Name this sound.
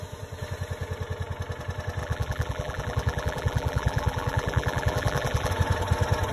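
small engine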